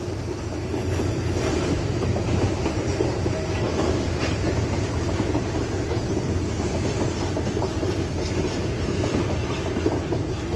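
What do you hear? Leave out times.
Freight train of hopper wagons rolling past close by, its wheels clacking over the rail joints.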